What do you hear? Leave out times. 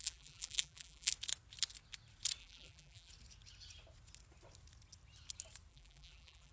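Fox squirrel gnawing and crunching food held in its paws.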